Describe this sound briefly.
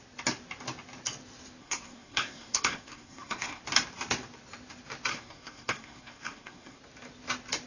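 Screwdriver turning the heatsink screws on a server motherboard: irregular light metal clicks and ticks.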